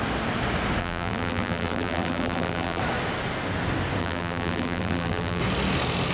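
Steady outdoor din of road traffic.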